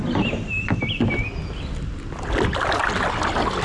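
Kayak paddles dipping and splashing in calm river water, the splashing heaviest in the second half, with a few short high chirps about a second in.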